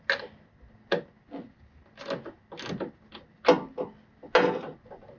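Irregular clicks and light knocks of hand-tool work behind the grille, a nut being snugged onto the winch's cable stud, with the winch power cables rubbing as they are handled.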